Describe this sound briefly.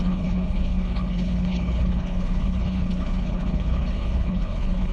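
Tractor engine and Sittler compost windrow turner running steadily as the turner works through a compost windrow.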